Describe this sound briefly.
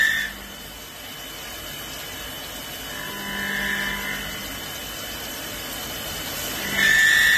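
Swiss-type CNC lathe cutting a workpiece under flood coolant.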